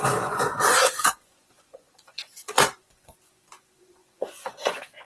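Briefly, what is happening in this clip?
Fiskars paper trimmer cutting through a collage board.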